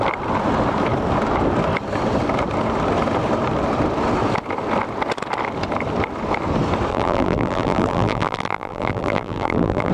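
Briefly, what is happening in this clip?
Wind buffeting the microphone of a bicycle-mounted camera while riding, over a steady rumble of tyres on pavement, with frequent small knocks and rattles from bumps in the path.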